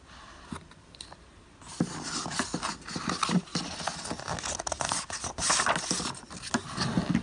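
Pages of a hardcover picture book being turned by hand: paper rustling and crackling with sharp little ticks, starting about two seconds in and lasting until just before the end.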